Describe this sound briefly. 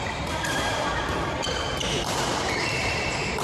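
Badminton play on an indoor court: sharp racket strikes on a shuttlecock and short high squeaks of court shoes, over voices in the background.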